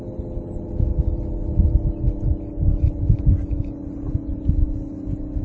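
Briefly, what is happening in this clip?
ASC T-128 outdoor warning siren sounding a steady chord.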